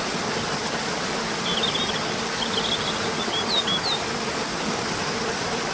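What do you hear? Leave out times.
Steady rush of a cascading waterfall.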